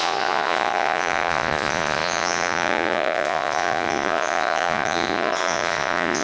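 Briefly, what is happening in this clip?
Basketball game in a gym: a ball bouncing on the hardwood court and players' footwork amid steady crowd voices and shouting, echoing in the large hall.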